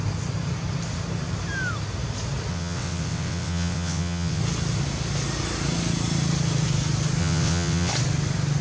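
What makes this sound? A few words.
rumble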